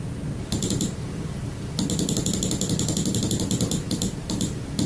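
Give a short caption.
Clicking at a computer while the transceiver is tuned from the PC software.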